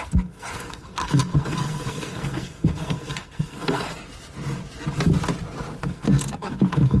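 Handling noise from a plastic-cased transistor radio being turned over and set back down: about ten irregular knocks and clicks of the case against the shelf and under the fingers.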